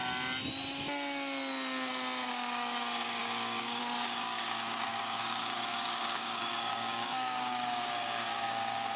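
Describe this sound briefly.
Parkside PADM 1250 planer-thicknesser running loud and steady, its cutter block taking a 2 mm cut off an oak board.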